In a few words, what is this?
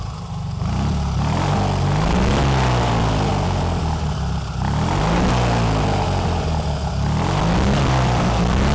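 car engine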